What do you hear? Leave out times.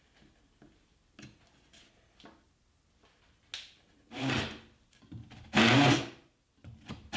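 Hand tools cutting laminated oak: a few loud, separate rasping strokes.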